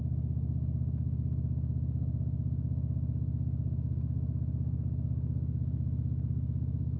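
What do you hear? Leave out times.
Touring motorcycle's engine running steadily at an even cruising speed, with road and wind noise, heard from the rider's seat.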